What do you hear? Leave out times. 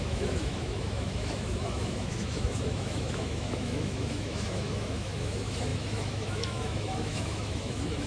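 Steady low rumble with an indistinct murmur of voices from a crowd, no single voice standing out.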